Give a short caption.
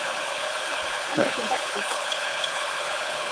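A blower running steadily, making an even whooshing hiss.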